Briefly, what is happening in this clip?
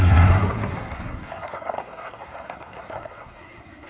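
Crash-damaged GMC pickup's engine running as the truck is driven, revving in bursts.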